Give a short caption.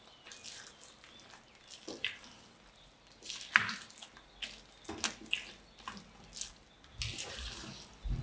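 Kitchen work: utensils and dishes clicking, knocking and scraping at irregular intervals.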